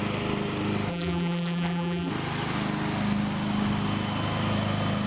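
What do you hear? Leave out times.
Riding lawn mower engine running steadily at a constant pitch.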